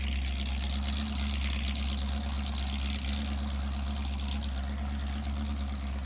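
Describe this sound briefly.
Supercharged big-block Chevrolet V8 in a jet boat, idling steadily with a deep, even note.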